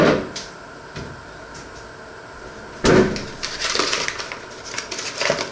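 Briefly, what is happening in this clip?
Handling noises on a kitchen counter.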